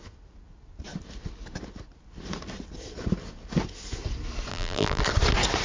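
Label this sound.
handling noise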